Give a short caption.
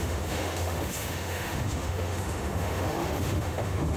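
Grain hopper cars of a freight train rolling steadily past, with wheels rumbling and clacking over the rail joints.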